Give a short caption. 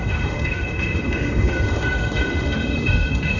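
Freight train of tank cars rolling past at close range.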